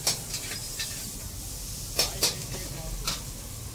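Metal spatula scraping and clanking against a wok as noodles are tossed and stir-fried, over a steady sizzle and a low rumble. There are several sharp clanks, the loudest a pair at the start and another pair about two seconds in.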